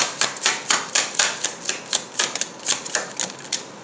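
Rhythmic sharp tapping on a hand-held tarot deck, about four taps a second, growing fainter and sparser and stopping near the end.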